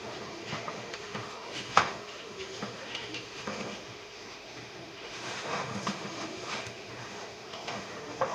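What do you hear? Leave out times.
Metal tongs and a spatula clacking and scraping against a nonstick wok as fried chicken pieces are tossed in simmering buffalo sauce, over a steady low sizzle.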